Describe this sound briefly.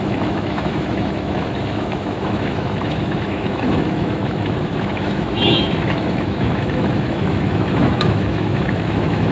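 Fish pieces shallow-frying in hot oil in an uncovered pan: a faint, steady sizzle with fine crackling, like light rain.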